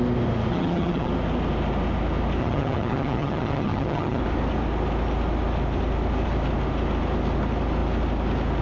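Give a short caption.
Cub Cadet 2554 garden tractor running steadily while mowing, a loud drone with a clear pitch.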